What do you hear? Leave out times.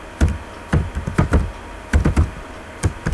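Computer keyboard typing: irregular keystrokes, singly and in quick runs of two or three, as a login ID and password are entered. A low steady hum runs underneath.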